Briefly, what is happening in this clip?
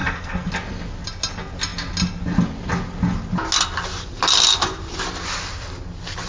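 Hand tools on steel covers: a socket ratchet clicking in short runs, with scattered metal clinks and knocks as cover bolts are fitted back onto a compactor roller drum.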